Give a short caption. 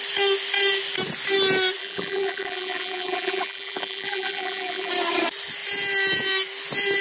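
Angle grinder with a sanding disc running and sanding a wooden board: a steady motor whine that wavers slightly in pitch as the pad is pressed and moved across the wood.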